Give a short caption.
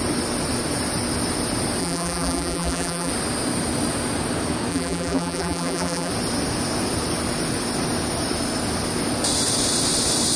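Steady outdoor ambience dominated by a high insect chorus.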